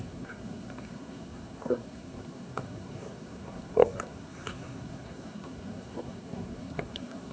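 A toddler's faint mouth sounds, chewing and smacking on fruit snacks and fingers, with scattered small clicks and one short louder sound about four seconds in, over a low steady hum.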